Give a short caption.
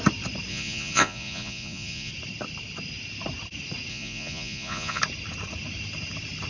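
Plastic power steering pump pulley being handled and pushed onto the pump hub by hand.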